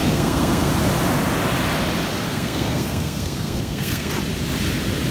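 Rough sea surf breaking and washing up a sandy beach: a steady rushing roar of waves.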